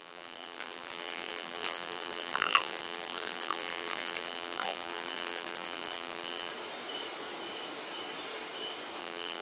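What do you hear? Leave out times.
A cricket chirping steadily in the background, a high, rapidly pulsing trill that never stops.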